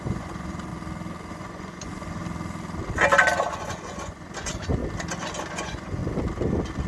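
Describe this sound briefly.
Yanmar SV08-1B mini excavator's small diesel engine running steadily while the boom, arm and bucket are worked hydraulically, its note rising and falling with the load.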